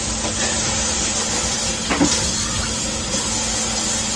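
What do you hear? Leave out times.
Cooking oil pouring from a plastic bottle into a non-stick frying pan, a faint trickle over a steady hiss.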